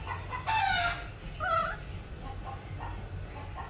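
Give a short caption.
Baby monkey crying out in four short calls, each falling in pitch, over a steady low hum.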